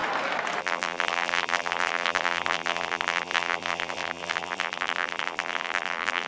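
Live studio audience applauding, a dense, steady patter of many hands clapping.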